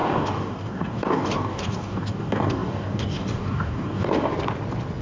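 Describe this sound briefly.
Tennis balls struck by racquets in a serve and a long baseline rally.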